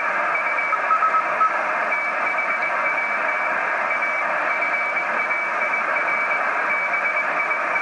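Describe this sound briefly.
Shortwave receiver audio from an Icom IC-PCR1000 in CW mode on the 40-metre amateur band: Morse code tones over receiver hiss.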